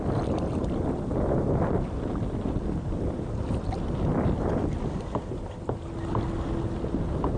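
Wind buffeting the microphone and choppy water slapping against a kayak's hull, with a few light clicks in the second half.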